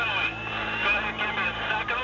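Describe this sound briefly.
Overlapping, narrow-band emergency radio dispatch traffic.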